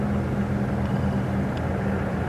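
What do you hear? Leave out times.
Diesel engine of a cranberry bog harvesting machine running steadily under load.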